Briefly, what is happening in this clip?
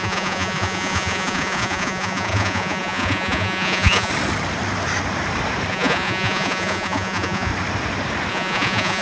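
Wave pool surf: shallow water washing and splashing up a sloped beach entry in a steady, continuous rush.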